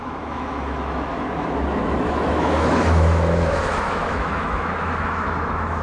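MINI Roadster driving past: a low engine hum and tyre and road noise build to a peak about two and a half seconds in, then ease off a little.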